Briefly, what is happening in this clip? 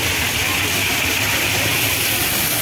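Water fountains spraying and splashing into a pool: a steady hiss.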